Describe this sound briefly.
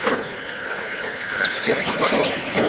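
Radio-controlled monster trucks racing on a dirt track: motors and drivetrains whining under throttle, with sharp knocks as they land off the ramps.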